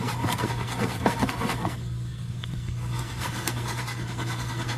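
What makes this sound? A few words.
measuring cup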